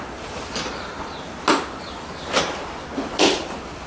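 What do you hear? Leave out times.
Hand-milking a Gir cow.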